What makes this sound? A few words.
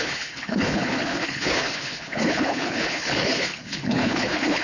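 water splashing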